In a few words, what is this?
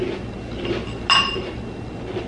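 spoon and bowl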